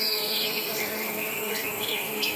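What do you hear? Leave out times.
Honeybees buzzing around open hives, a steady low hum with a few short high chirps.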